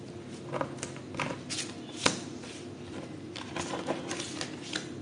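Baralho Cigano (Lenormand-style) fortune-telling cards being handled and laid out on a table, a series of faint short taps and slides.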